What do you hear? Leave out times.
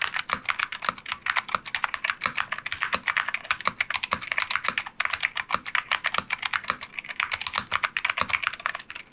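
Continuous typing on a mechanical keyboard with unlubricated SKCM Orange Alps switches, an integrated aluminium plate, Apple AEK keycaps and no sound dampening: a dense run of crisp keystroke clacks, broken by a few brief pauses.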